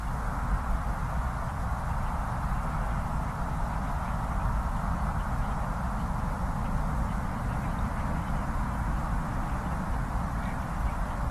Moorlinse, Berlin Buch - near the pond, ambience
05:19 Moorlinse, Berlin Buch